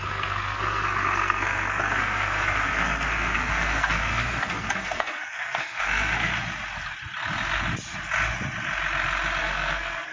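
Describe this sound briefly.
A Hino truck's diesel engine running at a steady low pitch.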